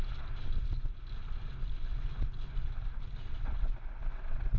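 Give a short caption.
Mountain cart rolling fast downhill over a gravel track: a loud, continuous, uneven rumble from the wheels and frame, mixed with wind buffeting the microphone, all muffled by a waterproof camera housing.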